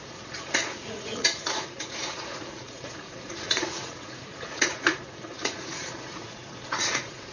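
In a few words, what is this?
stirring pot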